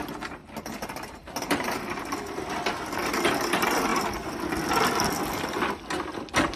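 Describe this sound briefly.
Wheelchair motors driving a remote-controlled mower chassis through roller chains, the chains clattering and rattling loudly as it drives and changes direction.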